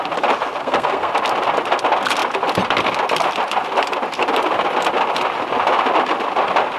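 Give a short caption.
Heavy rain falling on a Volkswagen Beetle's metal roof, heard from inside the car: a steady white noise made of dense drops, with many small ticks.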